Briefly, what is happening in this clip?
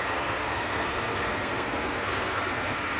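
A long freight train passing behind an electric locomotive: a loud, steady rolling noise of wagon wheels on the rails.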